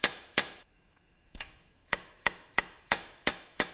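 About ten sharp, ringing metal taps, roughly three a second, with a pause of about a second after the first few: a valve stem seal installer tool being knocked down to seat a new valve stem seal on a valve guide of a BMW M70 V12 cylinder head.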